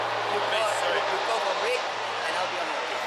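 A man speaking outdoors over a steady background rush and a low hum, both of which cut off suddenly near the end.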